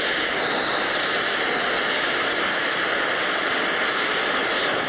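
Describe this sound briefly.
Gas torch flame hissing steadily as it heats the bearing journal of a seized shaft to break it loose.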